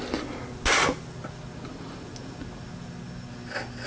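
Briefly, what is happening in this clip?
Narrow chisel paring end grain at the base of dovetail tails, worked with small wiggling strokes: faint scraping with scattered small clicks of the steel against the wood.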